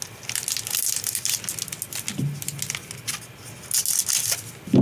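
Foil booster pack wrapper crinkling as it is handled and cut open with scissors, with a dense cluster of sharp crackles about four seconds in.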